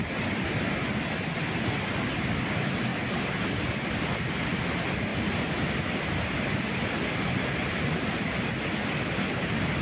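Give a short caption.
Fast mountain river rapids rushing loudly and steadily over rocks, a continuous noise of churning white water.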